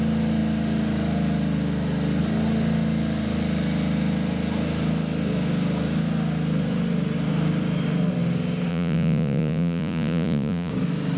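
Super stock pulling tractor's turbocharged diesel engine running loud and steady at the starting line, its note wavering a little in the second half.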